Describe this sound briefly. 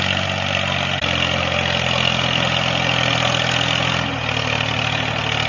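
Tractor engine idling.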